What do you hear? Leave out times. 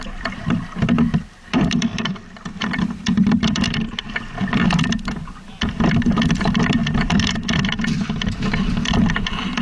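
Buccaneer 18 sailing dinghy moving under sail: a gusting, uneven low rumble of wind and water around the boat, with frequent knocks and clicks from the boat and its fittings.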